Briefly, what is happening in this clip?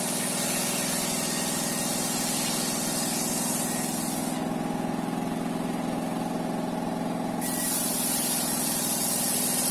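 Diesel engine running steadily as it drives a homemade table circular saw, the blade ripping wooden boards lengthwise.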